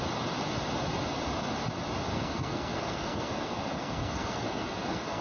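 Strong wind buffeting the microphone, with a steady rush of choppy lake water underneath.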